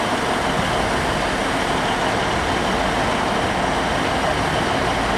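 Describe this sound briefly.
Diesel locomotive running as it draws slowly toward the platform, a steady even noise throughout.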